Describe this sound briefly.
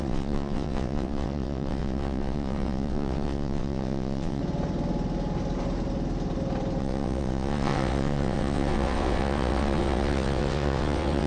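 Hummel Ultracruiser light aircraft's engine and propeller running steadily while it rolls along the runway, with wind and runway rumble around the open cockpit.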